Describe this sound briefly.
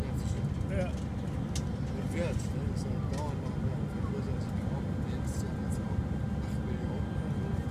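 Steady low drone of an airliner cabin in flight: engine and airflow noise, even in level throughout.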